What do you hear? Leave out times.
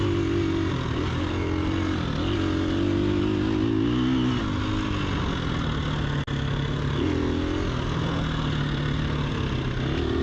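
Dirt bike engine revving up and down again and again as the throttle is opened and closed.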